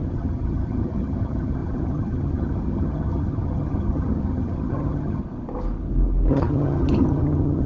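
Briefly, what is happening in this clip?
A low rumbling drone that slowly grows louder.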